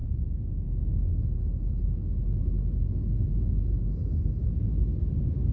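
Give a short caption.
A vehicle's steady low rumble, with a few faint clicks.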